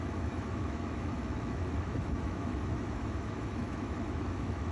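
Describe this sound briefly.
Ford Maverick's HVAC blower running on full heat, a steady rush of air from the front dash vents with a low hum beneath it.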